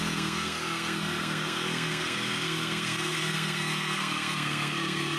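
A small dirt bike's engine running steadily as it is ridden, its pitch wavering slightly up and down.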